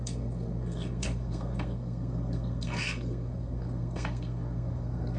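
Metal fork scraping and tapping in a nonstick frying pan as creamy spaghetti is twirled and lifted, with wet, squishy pasta noises. The sound comes as a handful of short clinks and scrapes, the longest a little past halfway, over a steady low hum.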